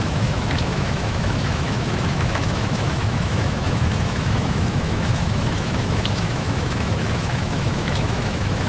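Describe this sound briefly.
Steady rain, an even hiss with scattered drop ticks, running as a background track.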